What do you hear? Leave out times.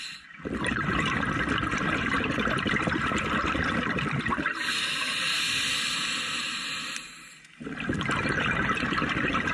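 Scuba diver breathing underwater through a regulator, four slow breaths.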